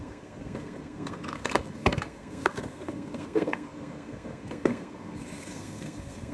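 Cardboard packaging box being handled and moved aside: scattered light knocks and taps, then a brief scraping rustle about five seconds in.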